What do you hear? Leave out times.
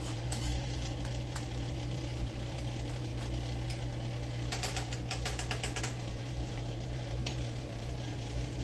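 Chopped onions sizzling in oil in a pan over a low flame, with fine crackles throughout over a steady low hum.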